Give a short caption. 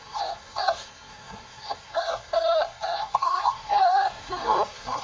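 Puppy whining.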